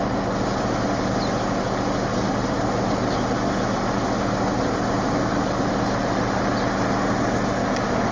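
Steady low hum of an idling engine over background street noise, holding the same pitch throughout.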